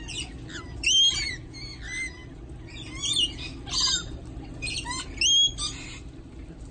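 Rainbow lorikeets chattering: a string of short, high-pitched calls, several sweeping quickly up and down in pitch, coming about every second, loudest near one and five seconds in.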